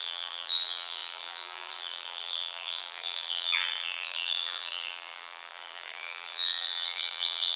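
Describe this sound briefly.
Birds singing.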